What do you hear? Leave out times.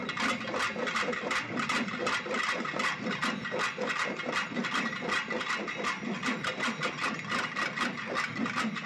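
Large ensemble of pambai, the Tamil folk paired drums, playing together in a fast, loud, continuous rhythm of densely packed strokes.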